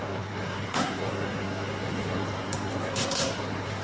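A metal palette knife clicks once against a ceramic plate about a second in, then gives a few light clinks near the end as it is set down on a stainless-steel counter, over a steady low hum.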